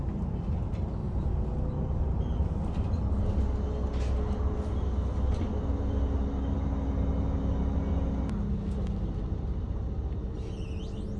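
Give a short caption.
City bus heard from inside the passenger cabin while driving: a steady low engine and road rumble, with the engine note stepping to a new pitch a few times.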